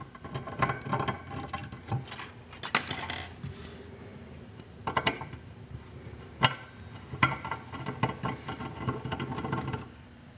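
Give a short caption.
Large 470 µF electrolytic bus capacitors being twisted and pulled out of their round seats in an aluminium VFD housing.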